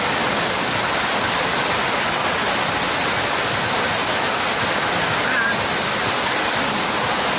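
Steady rush of water from a fountain, falling and splashing without a break. A brief high call cuts in once, a little past the middle.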